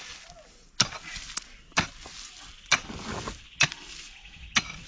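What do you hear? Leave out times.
A pick striking hard, stony ground while digging.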